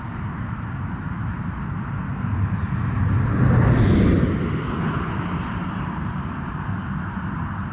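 A vehicle passing by on the road, swelling to its loudest about three and a half to four and a half seconds in with a falling pitch, then fading back into a steady background hum.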